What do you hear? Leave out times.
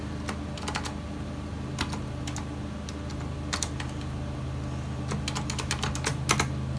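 Typing on a computer keyboard: short bursts of keystrokes with pauses between them, over a steady low hum.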